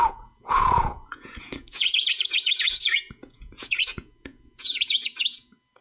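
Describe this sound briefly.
Birds chirping and calling in short bursts: many quick high chirps.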